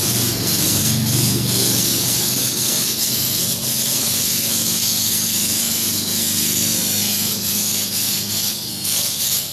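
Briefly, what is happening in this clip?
Gravity-feed paint spray gun hissing as it lays down a silver matte base coat.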